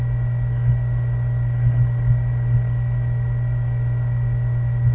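Steady low electrical hum with a thin high whine above it, broken by a few soft, irregular clicks.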